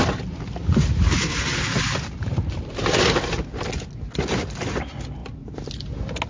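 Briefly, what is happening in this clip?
Brown paper takeout bag rustling and crinkling as a hand rummages through it, in irregular bursts.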